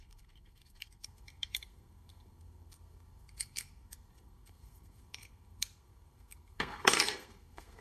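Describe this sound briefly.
Small metal parts (screws, a hex key, a machined aluminium adapter and a steel pneumatic cylinder) clinking, knocking and scraping on a wooden workbench as they are handled and fitted together. The knocks come singly and sparsely.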